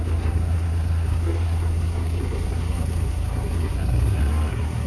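A vehicle engine idling close by with a steady low hum that shifts about four seconds in.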